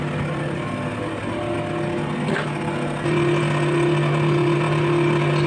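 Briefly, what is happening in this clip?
Hydraulic power pack of a concrete cube compression testing machine running with a steady hum while the cube is under load, with a few sharp clicks.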